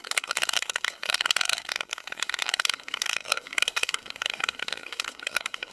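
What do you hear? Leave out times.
Cyclocross bike ridden fast over bumpy grass and dirt, heard from a seat-mounted camera.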